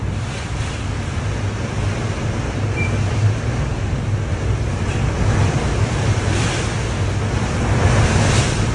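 Storm-force wind gusting hard and buffeting the phone's microphone, a heavy rumbling noise that swells and grows louder in the second half. A few brief faint high whistles come through the gusts.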